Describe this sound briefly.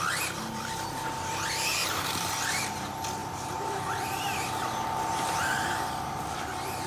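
SWORKz S14-3 4WD RC buggy driven hard, its electric motor whining up and down in pitch as it accelerates and brakes, with tyre hiss on the track.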